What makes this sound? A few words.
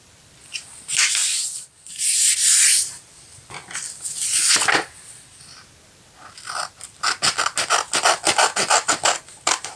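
scissors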